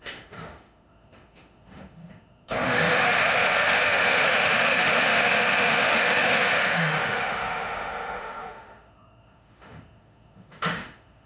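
Countertop food processor motor switched on to mix flour and salt: it starts abruptly, runs at a steady loud whir for about four seconds, then is switched off and spins down with a falling pitch, fading out over about two seconds. Small clicks come before it and a single knock near the end.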